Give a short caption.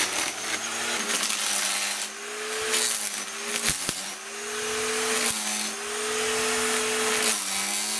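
Corded electric string trimmer running and cutting weeds: a steady motor whine with a hiss of line on stems, its pitch sagging and recovering several times as the line bites into the weeds.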